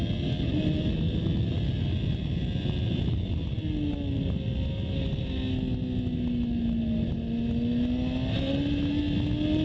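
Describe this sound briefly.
Kawasaki ZX-10R's inline-four engine heard from on board at track speed, its pitch climbing under acceleration and dropping off several times as the rider brakes and leans through corners. A steady rush of wind runs underneath.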